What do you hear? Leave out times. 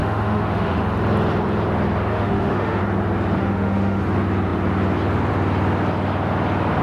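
Jet airliner engines: a loud, steady rumble.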